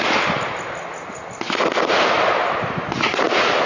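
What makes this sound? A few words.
firework cake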